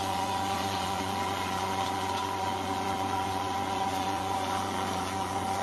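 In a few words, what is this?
grass grinder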